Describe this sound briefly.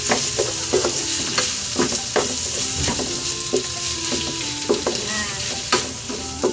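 Pork belly and shrimp paste sizzling in a frying pan while a wooden spatula stirs them, scraping and tapping on the pan.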